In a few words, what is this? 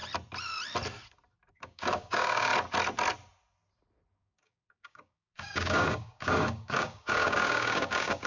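cordless drill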